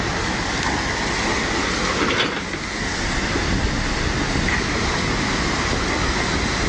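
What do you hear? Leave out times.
Steady, loud rushing of a fast-flowing flooded river, mixed with the running of a tracked excavator's diesel engine as it works its arm in the current.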